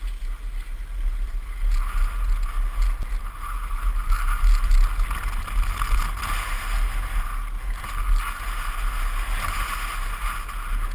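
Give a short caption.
Mountainboard wheels rolling over a rough track: a steady rolling noise that swells and fades.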